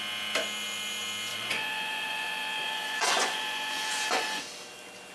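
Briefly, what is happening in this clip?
Stepper motor of a home-built ventilator whining as it drives the piston through a timing belt, its set of steady tones switching pitch with each stroke as the machine cycles through breaths.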